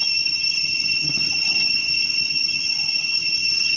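A steady, high-pitched whine holding one pitch with higher overtones, unchanging throughout; nothing else stands out.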